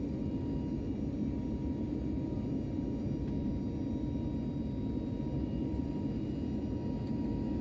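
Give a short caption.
Airbus A320neo cabin noise heard from a window seat beside the engine in flight: a steady jet-engine rumble with a faint steady whine over it.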